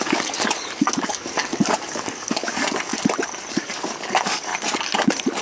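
Boiling mud pot: thick mud bubbling and bursting in irregular pops and plops.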